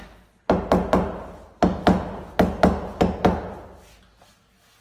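Hand laminate roller being worked hard over a laminate sheet on a flat door, giving a quick run of about nine sharp knocks in about three seconds, starting about half a second in.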